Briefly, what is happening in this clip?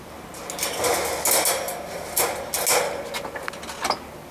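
Handling noise from a black wire pet crate and a door.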